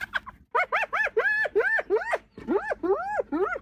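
Spotted hyena giggling: a rapid run of high, arching yelps, about four a second, in two bouts with a brief break halfway.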